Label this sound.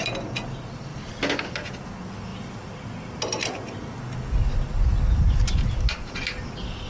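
metal skewers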